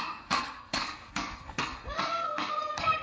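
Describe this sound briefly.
A child hammering on a block of wood.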